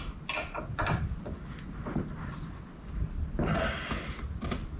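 Light clicks and taps of a cage-mounted Scosche round convex mirror being moved on its mount by hand, showing a little play in the mount, with a brief rustle about three and a half seconds in.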